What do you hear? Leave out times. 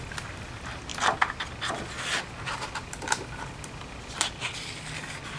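Hands opening a large hardcover book and turning its heavy pages: faint, scattered paper rustles with soft taps and clicks.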